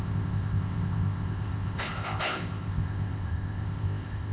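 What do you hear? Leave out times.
Kitchen background noise.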